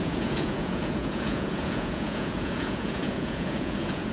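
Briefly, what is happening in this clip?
Kawasaki R68A subway train pulling away along elevated track, its wheels running over the rails with a light clickety-clack.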